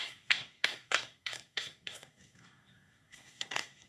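Tarot cards being shuffled by hand: a run of about seven sharp card slaps, roughly three a second, a short pause, then two more snaps near the end as a card is drawn from the deck.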